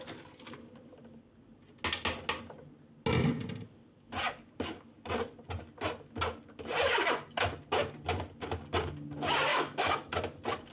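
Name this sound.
sieve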